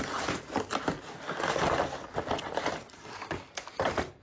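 Cardboard action-figure box being opened and its packaging insert pulled out: cardboard and plastic scraping and crinkling in a run of irregular rustles, loudest about one and a half seconds in and again near the end.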